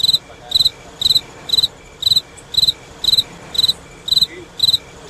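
Cricket chirping steadily and loudly, about two chirps a second, each chirp a short rapid trill of pulses.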